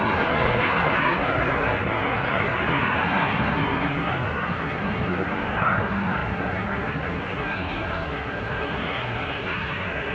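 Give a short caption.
Jet airliner engines heard at a distance during a takeoff.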